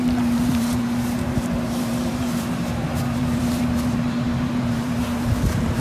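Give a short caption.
A steady low mechanical hum holding one unchanging tone, with wind noise on the microphone.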